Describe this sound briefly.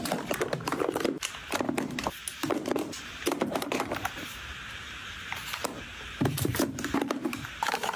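Plastic and glass makeup containers clicking, tapping and clinking as they are handled and set down one after another, many small knocks close together.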